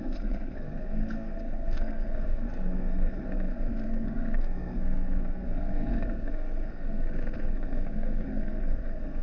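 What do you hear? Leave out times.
1995 Mitsubishi Delica's 2.8 turbodiesel engine running at low speed in the cab as the van crawls along a rough muddy track. The engine note rises and falls with the throttle, and frequent short knocks and rattles come from the van jolting over the ruts.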